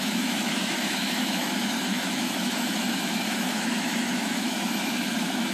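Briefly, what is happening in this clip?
Helicopter turbine engine running steadily, a loud even rush of noise with no change in level.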